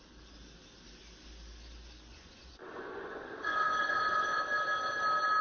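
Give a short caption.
A steady hiss.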